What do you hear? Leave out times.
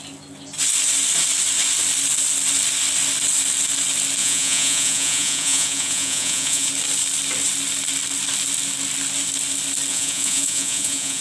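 Uttapam frying on a hot iron tawa.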